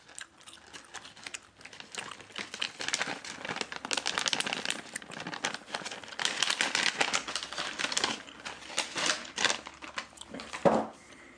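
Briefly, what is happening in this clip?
Foil-lined plastic gum pouch crinkling as it is handled and folded closed by hand.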